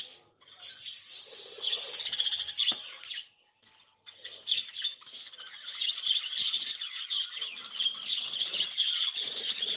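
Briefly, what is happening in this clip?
A colony of budgerigars chattering and chirping together in a dense, unbroken warble.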